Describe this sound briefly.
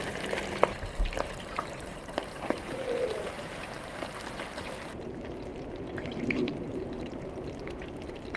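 Fish sizzling as it fries in a pan of oil, with sharp clicks of metal tongs as pieces are turned and lifted out.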